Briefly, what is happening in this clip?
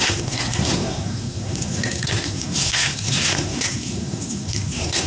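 Dry, grainy charcoal cakes crumbled and crushed between bare hands, giving a steady crackling crunch with powder sifting and pattering onto loose powder.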